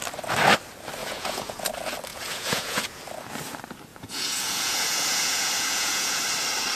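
Rustling and light metallic clinks as thin metal stove plates are slid into a fabric pouch, then a steady hiss of air for about three seconds as an inflatable sleeping pad is pressed flat, ending with a sharp click.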